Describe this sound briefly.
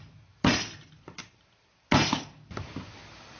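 Meat cleaver chopping a whole raw chicken on a wooden cutting board.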